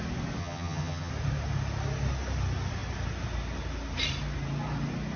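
Street traffic: a motor vehicle's engine running close by as a low rumble that grows louder through the middle, with a short hiss about four seconds in.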